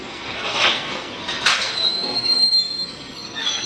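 Freight train of covered hopper cars rolling past, its steel wheels squealing on the rails in a steady high-pitched tone through the middle, with two sharp metallic clanks about one and nearly two seconds in.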